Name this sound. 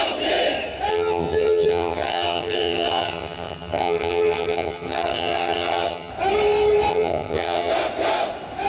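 chanting group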